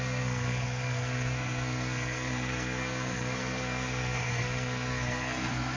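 Small petrol engine of a portable capstan rope winch running steadily at constant speed while it winds in the rope, hauling a loaded sled.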